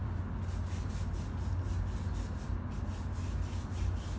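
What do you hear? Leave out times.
Paintbrush scrubbing thick paint across canvas paper in quick repeated back-and-forth strokes, a scratchy rubbing, over a steady low hum.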